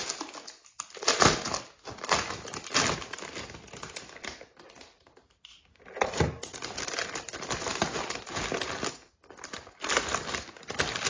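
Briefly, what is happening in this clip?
Packaging being handled while a cardboard box is unboxed: tape is cut and torn from the box, and plastic wrapping and bubble wrap crinkle and rustle as the items are unwrapped. The sound is irregular, with a few brief silent breaks.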